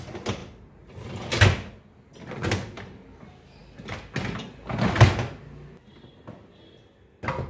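Dishwasher wire racks slid in and out on their rollers, a string of rattling slides, then the door is pushed shut with a sharp clack near the end.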